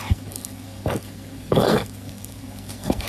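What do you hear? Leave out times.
Kitchen knife dicing raw chicken breast on a wooden cutting board.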